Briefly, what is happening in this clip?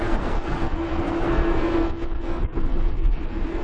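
Jet engines of a Boeing 787-9 rolling out on the runway after landing.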